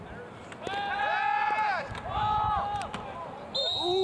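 Voices yelling on a football field as a play is run: two long, loud yells, each rising and falling in pitch, about a second in and again near the middle. A steady high-pitched tone starts just before the end.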